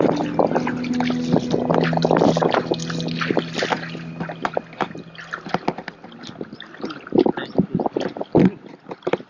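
Water sloshing and splashing in irregular small bursts as a person wades in waist-deep water and moves a pot through it.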